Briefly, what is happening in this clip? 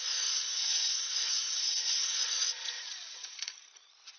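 Wood lathe turning a wooden cylinder while a hand-held turning tool cuts into it, a loud continuous scraping hiss of shavings coming off the spinning blank over the lathe's steady hum.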